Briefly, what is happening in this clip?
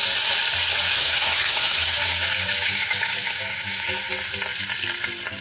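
Fresh curry leaves hitting hot ghee with cumin seeds in a kadhai.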